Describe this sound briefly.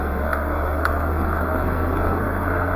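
Steady engine and road drone of a car being driven, heard from inside the cabin.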